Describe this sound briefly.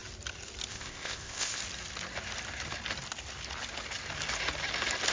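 Dry leaves and twigs crackling and snapping under the wheels of a toy off-road truck.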